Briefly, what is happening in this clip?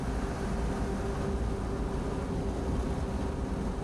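Opel Blazer cruising at about 100 km/h, heard from inside the cabin: steady engine hum mixed with tyre and wind noise.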